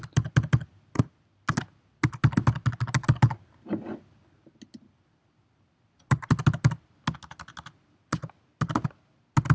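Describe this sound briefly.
Typing on a computer keyboard.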